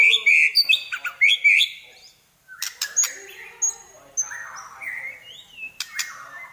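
White-rumped shama singing: a loud run of quick whistled and chattering phrases, a short break about two seconds in, then softer, scattered calls and whistles.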